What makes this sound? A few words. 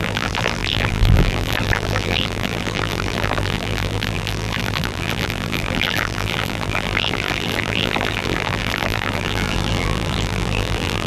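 birds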